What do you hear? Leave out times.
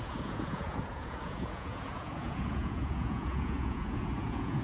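Wind buffeting the microphone as a loud, steady low rumble, with road traffic noise underneath.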